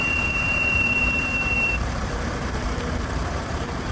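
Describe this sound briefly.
Steady high-pitched chirring of crickets on a summer night over a faint low rumble.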